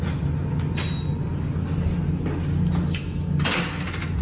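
A glass door with a metal pull handle is unlatched and pulled open, with the loudest clack about three and a half seconds in. A short high beep comes about a second in, with a few clicks, over a steady low rumble.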